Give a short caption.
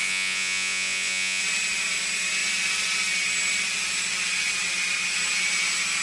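Walkera QR X350 Pro quadcopter hovering in GPS position hold: the steady whine of its brushless motors and propellers, the pitch wavering slightly as it corrects against the wind.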